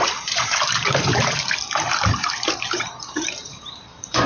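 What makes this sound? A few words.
water splash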